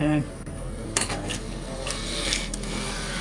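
Light metallic clicks and taps of tweezers and small metal tools against model railroad track as a guard rail is set in place, a few sharper clicks scattered through the middle.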